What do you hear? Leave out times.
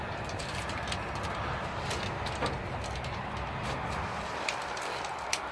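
Irregular knocks and clicks of rubber boots stepping on wooden boards and of the jumper-cable clamps clinking, a few sharp ones.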